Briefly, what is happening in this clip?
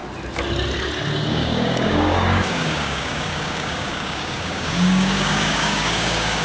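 A Ford Transit van's engine running and moving off.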